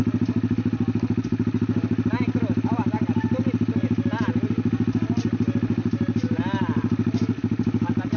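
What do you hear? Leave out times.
A racing motorcycle's engine idles steadily.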